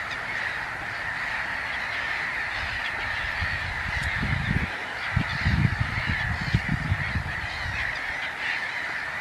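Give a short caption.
A dense, steady chorus of many distant waterbirds calling over the lake.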